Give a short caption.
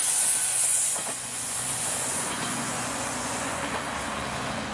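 JNR KiHa 66/67 diesel railcar set passing.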